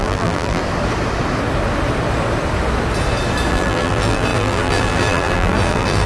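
Steady vehicle-like rumble and hiss with a low hum. Faint high-pitched tones and light clicks come in about halfway through and stop shortly before the end.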